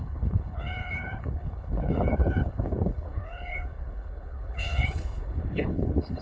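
Calico cat meowing repeatedly: four or five short meows about a second apart, one of them near the end higher-pitched.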